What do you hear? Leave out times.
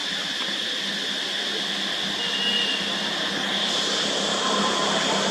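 Steady high-pitched drone of cicadas in the trees.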